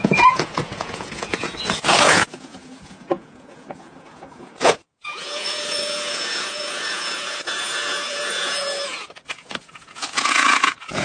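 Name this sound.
vacuum cleaner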